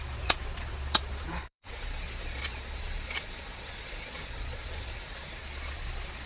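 A few sharp clicks and taps, spread out, over a faint steady background with a soft, rapidly pulsing high chirp; the sound cuts out completely for a moment about a second in.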